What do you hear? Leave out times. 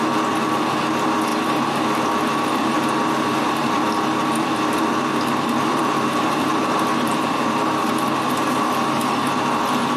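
Metal lathe running under power, its motor and gear train humming with a steady whine, while a carbide threading insert screw-cuts a 24 × 1.5 mm thread in a steel bar.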